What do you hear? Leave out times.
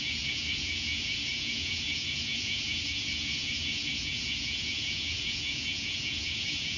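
Summer cicada chorus.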